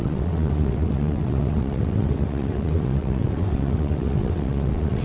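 Airliner cabin noise: a steady low rumble of engine and airflow noise inside the passenger cabin.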